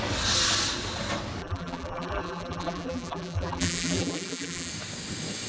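Steam Motor Coach No. 1 'Coffee Pot', a small steam railcar, working on the track with a steady low rumble. A burst of steam hiss comes about half a second in, and a brighter, harsher hiss from about four seconds in.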